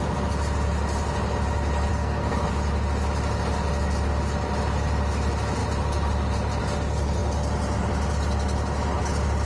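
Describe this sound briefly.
GMCU-15 diesel-electric locomotive running with a steady low engine drone, heard from the cab.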